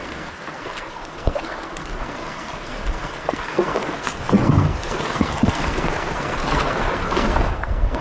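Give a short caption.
River water washing around a canoe as it drifts downstream.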